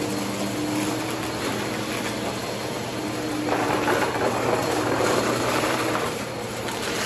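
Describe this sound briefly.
Two upright vacuum cleaners running together, sucking confetti and sequins up off a carpet. The motors run steadily.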